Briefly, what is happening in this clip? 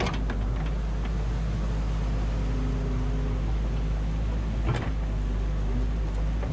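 Excavator's diesel engine running steadily, heard from inside the cab, with the hydraulics working the boom and bucket. A few sharp knocks from the bucket and its load of mud and branches stand out over the engine.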